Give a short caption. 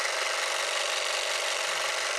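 A steady, even hiss-like noise with faint steady tones in it and no low end.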